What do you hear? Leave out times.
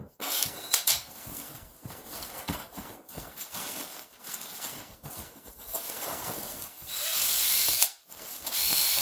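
Scattered knocks and handling of a cardboard box and a cabinet door.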